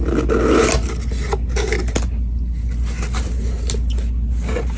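Cardboard mailer box being pulled open: a tearing rasp of its sealing tape building over the first second and ending in a sharp pop as it gives, then light cardboard rustles and taps as the lid is lifted.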